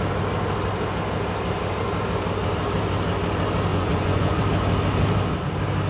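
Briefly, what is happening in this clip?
Supercharged V8 of a 2005 Saleen S281 Mustang idling steadily.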